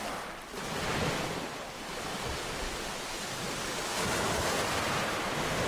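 Small waves of a calm Black Sea washing onto a pebble beach, swelling and easing several times, with the loudest wash about four seconds in.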